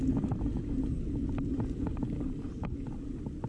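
Mountain bike rolling over a rough dirt trail: wind buffeting the microphone over a steady low rumble of tyres on the ground, with many small clicks and rattles from the bike.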